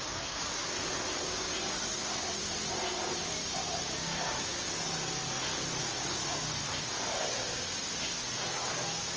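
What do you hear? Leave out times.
Compressed-air paint spray gun hissing steadily as it sprays paint onto a steel vehicle chassis frame.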